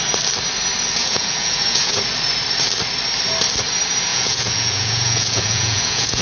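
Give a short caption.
Stick-welding arc on thin-walled galvanised square tube, a steady crackling hiss with regular sharp pulses in it. A thin, steady high whine sits over the arc.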